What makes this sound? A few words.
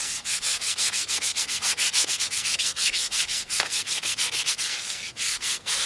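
hand sanding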